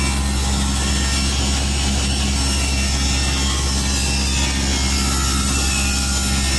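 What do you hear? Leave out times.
Router with a large cornice moulding cutter, turned down to a low speed, running steadily while a pine strip is fed past it and the cutter works the wood. The motor's drone stays level throughout.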